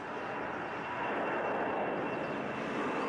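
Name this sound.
jet engine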